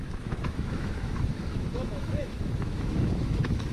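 Wind rumbling on a helmet-mounted action camera's microphone while mountain biking, with scattered clicks and knocks throughout.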